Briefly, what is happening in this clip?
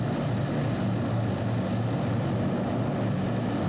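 Lockheed C-130 Hercules turboprop engines and propellers running as the aircraft taxis: a loud, steady propeller drone with a thin, high turbine whine over it.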